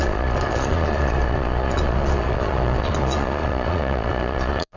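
Small handling sounds from cleaning a clear plastic part of a note acceptor with a wet wipe: faint rubbing and light plastic clicks over a steady background hum. The sound cuts out briefly near the end.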